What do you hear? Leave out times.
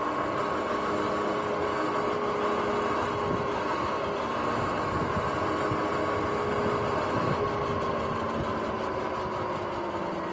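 Sur-Ron X electric dirt bike's motor whining under wind and tyre rush.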